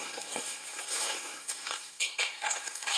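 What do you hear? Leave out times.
Scattered metallic clinks and knocks, a few briefly ringing, as a wooden 2x4 handle is fitted onto steel EMT conduit and a carriage bolt with washer and nut is put in by hand.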